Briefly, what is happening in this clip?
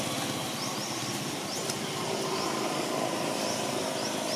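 Outdoor ambience: a steady low drone of distant motor traffic.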